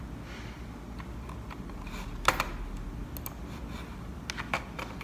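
Scattered clicks of computer keys: a single click about two seconds in, a couple more a second later, then a quick run of several taps near the end, over faint room noise.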